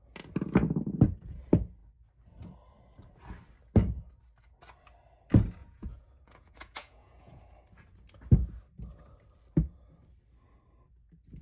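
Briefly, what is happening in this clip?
Scattered knocks, taps and clicks of hand tools and parts being worked on a wooden rifle stock as its metal butt plate is fitted.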